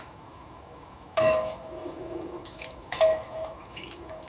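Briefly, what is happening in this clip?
Sugar syrup dripping faintly off a black slotted spoon back into an enamelled pot as cardamom shells are scooped out, with a few sharp taps of the spoon against the pot.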